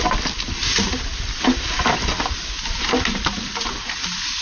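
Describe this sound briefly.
Crackling and sizzling over a cooking fire, with many small sharp pops.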